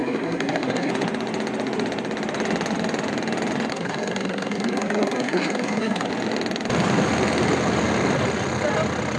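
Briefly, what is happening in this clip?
Bobcat skid steer engine running steadily.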